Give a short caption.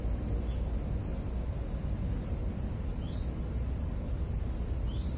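Insect trilling steadily at a high pitch over a low steady rumble, with a few short faint chirps.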